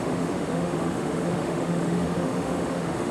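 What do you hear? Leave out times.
Tokyu 8500 series electric train standing at an underground platform with a steady low hum.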